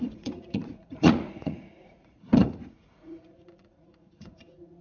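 Clicks and knocks of hard parts and tools being handled inside a scooter's front panel, with two louder thunks about a second in and about two and a half seconds in, then a faint steady hum.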